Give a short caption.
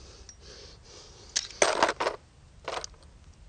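Sharp metallic clicks of a semi-automatic pistol being handled and brass cartridges being pressed one by one into its magazine.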